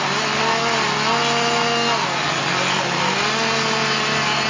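Cordless Milwaukee M18 power tool working the wood of a carved pole, its motor whine dipping in pitch as it bites in and rising again as it is eased off, several times, over a steady low hum.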